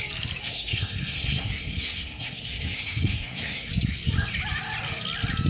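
Dense, high, chirping twittering of edible-nest swiftlets around a swiftlet house, made up of the birds and the call sound played from the house to lure them in. Low, irregular rumbles on the microphone run underneath.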